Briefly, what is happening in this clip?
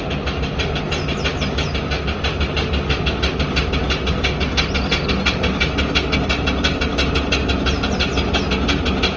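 Steam road engine working, its quick, even exhaust beats slowly growing louder as it approaches.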